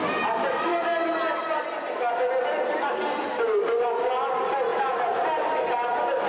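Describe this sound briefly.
Many voices at once in an indoor swimming-pool hall, with spectators talking and calling out over each other in a steady babble throughout a swimming race.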